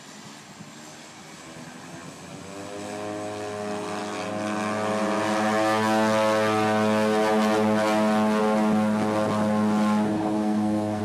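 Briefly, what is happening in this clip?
de Havilland Canada DHC-6 Twin Otter floatplane's twin PT6A turboprops at takeoff power, a steady propeller drone.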